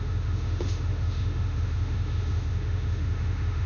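Diesel engine of a stationary passenger train running at idle: a steady low rumble with an even pulse. A light knock sounds about a second in.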